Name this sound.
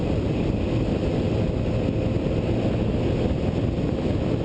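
car engine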